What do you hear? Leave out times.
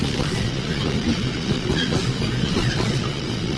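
Freight train's container flat wagons rolling past close by: a steady rumble of wheels on rail, with repeated clicks of wheels over rail joints.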